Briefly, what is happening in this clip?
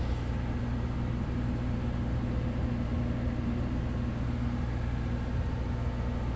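Steady, loud low drone of a ship's engine machinery running, a deep hum that holds unchanged throughout.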